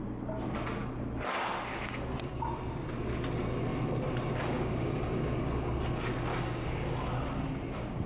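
A steady low hum with a loud knock about a second in, followed by a few lighter knocks and handling rustles.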